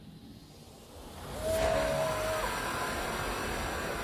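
Škoda Octavia RS 245 estate driving fast: rushing wind and road noise swell up sharply about one and a half seconds in and then hold steady. A short steady tone sounds over the rush for about a second.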